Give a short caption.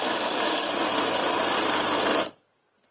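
Tefal electric mini chopper running in two pulses, chopping fried pancetta cubes with dried tomatoes, chili and garlic.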